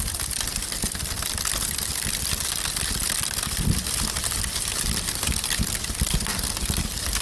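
Wood fire crackling: a steady hiss with many small pops and snaps, and one sharper pop late on.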